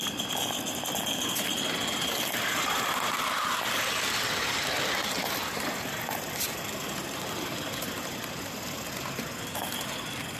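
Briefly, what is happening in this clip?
Live-steam model Forney locomotive running on its track, with a steady mechanical rattle and scattered clicks.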